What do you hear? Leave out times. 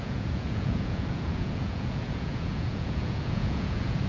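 Steady roar of heavy ocean surf breaking, with wind buffeting the microphone.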